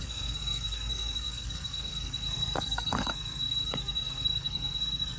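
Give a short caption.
Forest ambience: a steady high-pitched insect tone over a low rumble and hiss, with a few faint crackles in the dry leaf litter.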